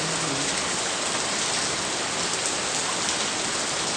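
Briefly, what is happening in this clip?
Steady rain falling, an even hiss with scattered sharper taps of drops.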